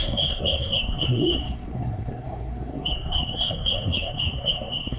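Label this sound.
bird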